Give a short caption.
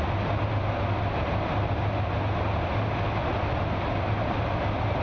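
Steady in-flight noise inside a KC-135 Stratotanker's boom operator pod: a constant rush of airflow with a low, even engine drone underneath.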